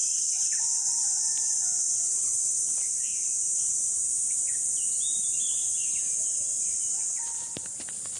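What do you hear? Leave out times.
Steady high-pitched insect drone, with scattered short bird chirps.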